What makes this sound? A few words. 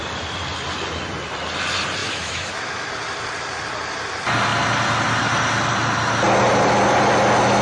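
military vehicle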